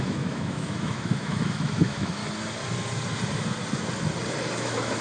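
Mitsubishi Shogun Pinin's engine running as the small 4x4 drives across a grass field: a faint, steady engine hum.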